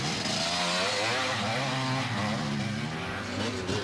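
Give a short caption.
Enduro dirt bikes riding past, their engines revving and easing with wavering pitch as they come along the track.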